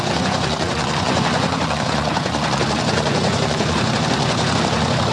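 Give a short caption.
Helicopter flying overhead, its rotor beating steadily with a low, even chop.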